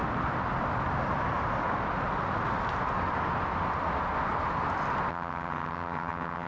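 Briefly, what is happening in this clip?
Steady, even rush of highway traffic from the Don Valley Parkway below, many vehicles' tyres and engines blended into one continuous sound with no single vehicle standing out.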